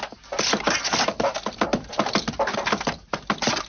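Horse hoofbeats: a fast, dense clatter of hoof strikes, as of a horse galloping.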